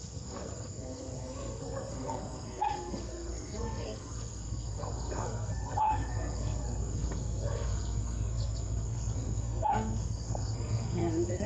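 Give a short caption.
Steady high-pitched insect trill from crickets or cicadas, with faint scattered background sounds.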